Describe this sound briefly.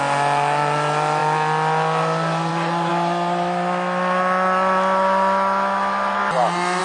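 Racing touring car's engine held at high revs under load on a hillclimb run.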